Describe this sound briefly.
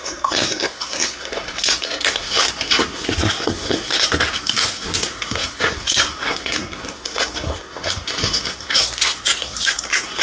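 Eating sounds: a wooden spoon scraping and clicking against a large bowl of mixed bibimbap, with chewing of the rice in between, many short clicks and scrapes.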